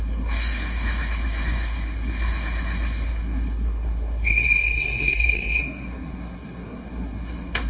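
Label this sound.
whistle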